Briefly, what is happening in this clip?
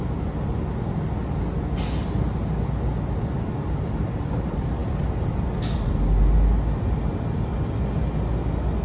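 Inside a Washington Metro 6000-series railcar picking up speed: a steady rumble of wheels and running gear on the track, with a faint rising whine from the propulsion.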